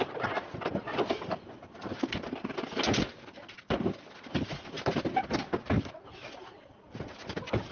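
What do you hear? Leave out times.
Irregular knocks, bangs and clatter from a heavy bed being taken apart and moved, with quieter stretches between.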